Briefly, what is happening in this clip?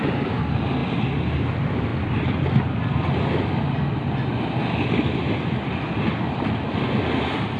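Sea waves washing and splashing against a concrete seawall, with wind buffeting the microphone.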